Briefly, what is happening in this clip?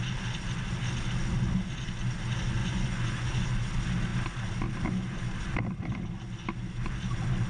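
Vehicle driving on a gravel dirt road: a steady low drone of engine and tyres on gravel, with a hiss over it that swells and fades.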